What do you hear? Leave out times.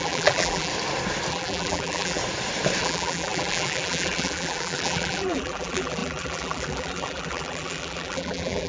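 Chicken pieces with onion and tomato sizzling in a nonstick pan while being stirred with a wooden spatula, with a few sharp scrapes and clicks from the spatula.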